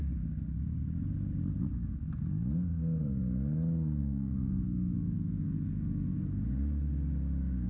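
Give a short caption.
Sport motorcycle engine on the move.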